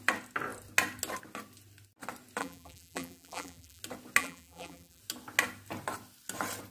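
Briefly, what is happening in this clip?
A spatula stirring and scraping dry fruits frying in ghee in a non-stick pan: irregular knocks and scrapes against the pan over a light sizzle.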